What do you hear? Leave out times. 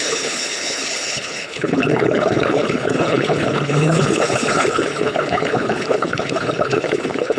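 Scuba diver breathing through a regulator underwater.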